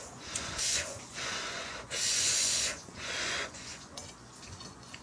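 Wooden spoon stirring and scraping fried rice in a metal pot, in about five short rasping strokes, the loudest a little over one and a half seconds in.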